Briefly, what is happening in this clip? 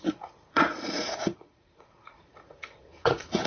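Handling noise from a hand working the recording phone right at its microphone.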